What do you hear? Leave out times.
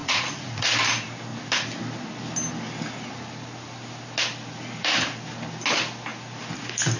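Miniature schnauzer puppy scuffling around its plastic dog bed on a wooden floor.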